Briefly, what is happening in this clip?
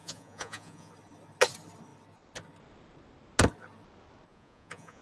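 Handling noise on a video-call computer's microphone: about six scattered clicks and knocks as the device is touched and moved.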